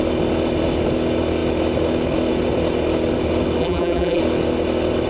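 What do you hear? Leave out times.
Tillotson 212 Hemi single-cylinder engine on a Coleman CT200u-EX minibike at full throttle.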